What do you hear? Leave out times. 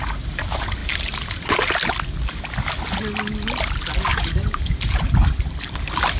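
Irregular splashing and squelching of bare feet and hands in shallow muddy water, over a low rumble of wind on the microphone.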